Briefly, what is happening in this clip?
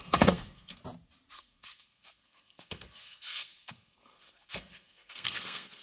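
Irregular knocks, thuds and scraping as the interior trim panel is prised and pulled off a car door.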